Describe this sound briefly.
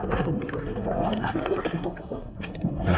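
Scuba diver breathing through a regulator underwater.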